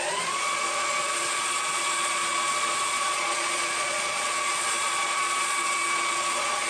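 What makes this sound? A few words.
belt grinder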